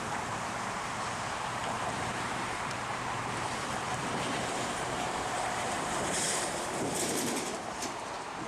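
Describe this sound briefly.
Road traffic on a busy multi-lane city street: a steady rush of cars and SUVs passing, with a low engine hum underneath.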